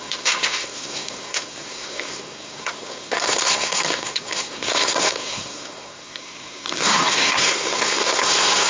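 A Ruger 10/22 Takedown rifle and its padded nylon case being handled: a few sharp clicks and knocks of the rifle parts, then rustling and scraping of the case fabric.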